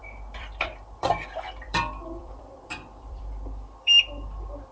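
Metal spatula knocking and scraping against a stainless steel pot as soup is stirred, a few separate clinks in the first three seconds. A short high beep about four seconds in is the loudest sound.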